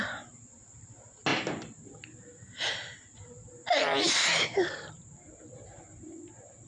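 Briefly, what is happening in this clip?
A woman sneezing loudly over and over in a dust-triggered sneezing fit.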